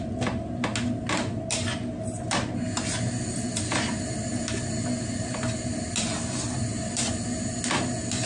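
Plastic spatula scraping and knocking against a nonstick frying pan as fried rice is stirred and turned, irregular clicks and taps over a steady low hum.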